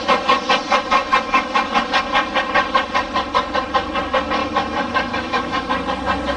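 Steam locomotive exhaust beating steadily, about four to five chuffs a second, as it works a passenger train away; the beats grow slightly fainter toward the end.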